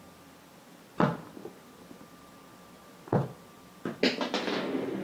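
Small plastic Kinder Surprise toy handled on a folder: two sharp clicks about two seconds apart, then a short clatter and rubbing near the end.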